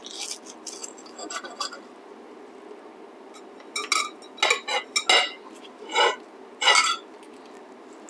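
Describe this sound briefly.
Kitchen knife cutting through a fried, batter-crusted stuffed potato on a ceramic plate.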